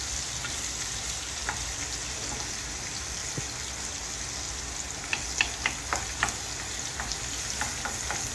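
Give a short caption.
Chopped garlic and onions sizzling in olive oil in a frying pan as they brown, with a steady hiss. A wooden spatula scrapes and knocks against the pan in short clusters of clicks as they are stirred now and then.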